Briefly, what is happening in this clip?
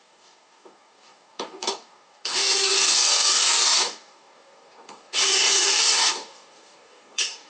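Cordless drill driving an outlet's mounting screws into an electrical wall box.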